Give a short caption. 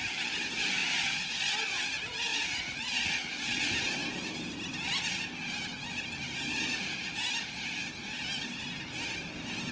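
A flock of cockatoos calling overhead: many screeches overlapping into a continuous din.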